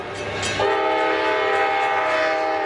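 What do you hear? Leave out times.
Amtrak Auto Train's lead GE P42 diesel locomotive blowing its multi-chime horn in several long blasts as it approaches.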